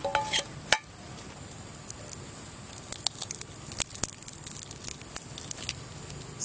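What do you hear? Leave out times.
Crackling and crunching of the charred, ash-crusted skin of a tuber roasted in campfire embers as it is handled and broken open by hand, in scattered bursts of sharp clicks.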